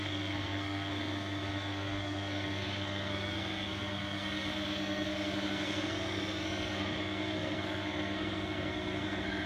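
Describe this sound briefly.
AXYZ 4008 CNC router, with a 10 HP HSD spindle, routing a sheet on its vacuum table: a steady mechanical drone with several held tones as the bit cuts through the material.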